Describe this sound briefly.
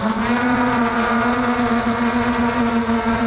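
MJX Bugs 3 brushless quadcopter's motors and propellers whining steadily, heard close up from a camera mounted on the drone. The pitch wavers up and down a few times as the throttle changes.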